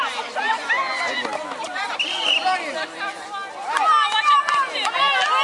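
Several women's and girls' voices talking and calling out at once, overlapping so that no single voice is clear: the chatter of netball players and spectators.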